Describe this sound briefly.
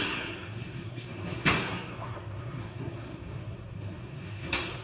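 Sharp slaps and knocks of a printed plastic snowboard topsheet being handled and laid onto the fibreglass layup in its mould, over a steady low hum.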